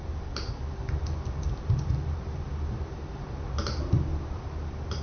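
A few scattered faint clicks from a computer keyboard and mouse, coming in small groups over a faint steady low hum.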